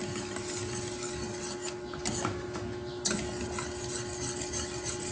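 A utensil stirring a thick cornstarch sauce in a pan, scraping the bottom and tapping lightly against the pan in irregular clicks, over a faint steady hum.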